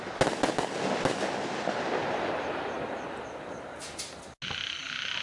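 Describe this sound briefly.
Primed Pyrotechnics 1.3G firework barrage cakes firing.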